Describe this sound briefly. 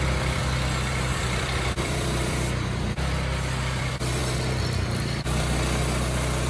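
Wood-Mizer LX25 portable band sawmill running steadily.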